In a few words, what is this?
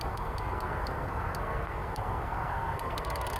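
fish splash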